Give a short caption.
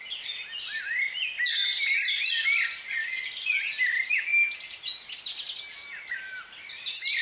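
Several birds singing and chirping at once: quick, varied chirps and trills that come in clusters, with a few brief lulls.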